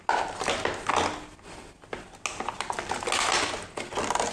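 Clear plastic blister packaging crinkling and crackling in irregular bursts with sharp clicks as hands work a toy dagger out of its moulded tray. The crackles are loudest about three and a half seconds in.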